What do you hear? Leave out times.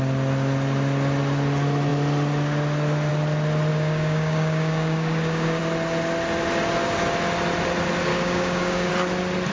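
Honda car's engine pulling hard under full acceleration, heard inside the cabin, its pitch rising steadily as the car climbs from about 30 mph toward 70 mph.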